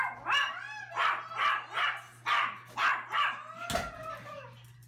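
Pomeranians yelping and whining in excited greeting as their owner comes home: short, high-pitched cries, about two a second. A single sharp thump comes about four seconds in, over a faint steady low hum.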